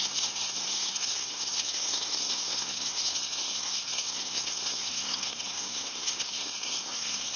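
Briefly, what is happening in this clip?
Kitchen tap running steadily into a stainless steel sink, the water splashing over a red-eared slider turtle held under it.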